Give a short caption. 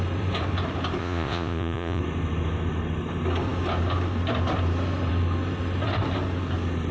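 Komatsu PC200 hydraulic excavator's diesel engine running steadily under load as it digs.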